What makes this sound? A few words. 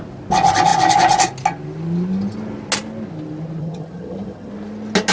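electric drill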